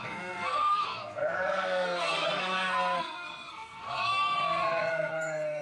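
A large flock of sheep bleating, many calls overlapping continuously, with a short lull midway.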